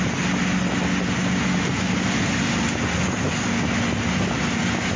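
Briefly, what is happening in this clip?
Steady drone of a moving road vehicle heard from inside the cabin: a constant low engine hum over even road and wind noise.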